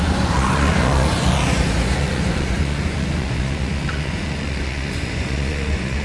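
Low, steady rumble of a motor vehicle passing nearby, swelling about half a second in and fading away.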